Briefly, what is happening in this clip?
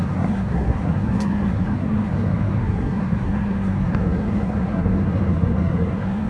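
Fishing boat's engine running steadily while the net hauler draws the gillnet aboard: an even, pitched hum that does not change.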